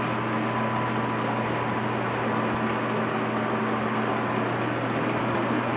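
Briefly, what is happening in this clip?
Steady machine hum and whir with a low drone, such as a fan or air-conditioning unit running.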